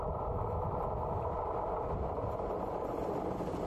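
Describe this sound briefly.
ÖBB electric locomotive hauling a rolling-highway freight train of lorries past on the rails.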